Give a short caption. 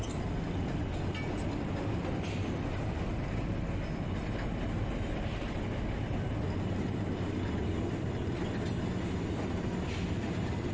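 Loud, steady mechanical rumble with irregular clatter, as of workshop machinery running while truck U-bolts are made.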